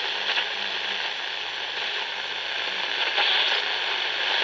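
Steady crackling static hiss, with a faint low hum beneath it.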